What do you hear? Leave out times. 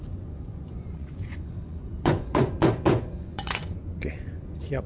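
A new rubber footrest being knocked onto a motorcycle's metal footpeg.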